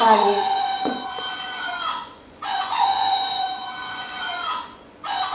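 A toy rooster's recorded crowing, played three times in a row; each crow lasts about two seconds, with a short gap between crows.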